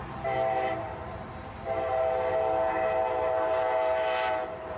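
Locomotive air horn sounding at a grade crossing: a short blast of about a second, then a long blast of nearly three seconds that cuts off near the end.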